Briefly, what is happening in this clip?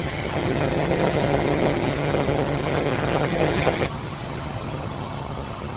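Strong wind buffeting the microphone over breaking surf on a rocky shore, a dense rushing noise.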